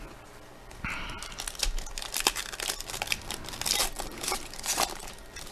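Foil wrapper of a Donruss Optic baseball card pack being torn open and crinkled by hand. It starts quiet, then breaks into a run of sharp crackles from about a second in.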